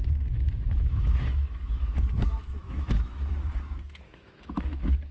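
Wind rumbling on the microphone of a camera riding a mountain bike down a dirt trail, with sharp rattles and knocks from the bike over bumps. The wind dies down about four seconds in as the bike slows.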